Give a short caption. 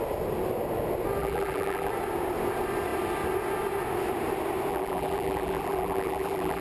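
Steady running noise of a moving metro train heard from inside the rail car.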